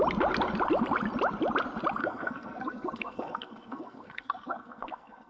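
Bubbling water sound: many quick rising blips, dense at first, then thinning and fading out over several seconds.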